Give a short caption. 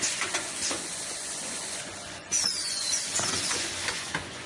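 Semi-automatic roll-packing machine cycling, with mechanical clatter throughout.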